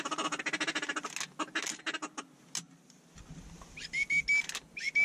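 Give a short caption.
Duck calls.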